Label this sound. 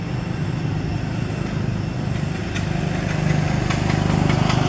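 road traffic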